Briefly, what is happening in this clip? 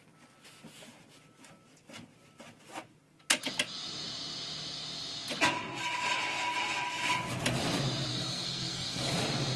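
The gas pedal of a 1980 Ford fire truck is pumped to prime the carburettor, with faint clicks.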